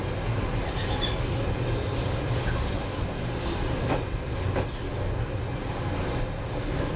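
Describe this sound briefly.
Passenger train carriage rolling slowly as the train pulls away, heard from inside the carriage: a steady low rumble from wheels and running gear.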